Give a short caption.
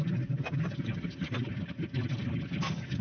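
Sped-up sound of copper pipework being fitted, heard under a time lapse: a steady low drone run together with a rapid jumble of clicks and knocks from tools and fittings.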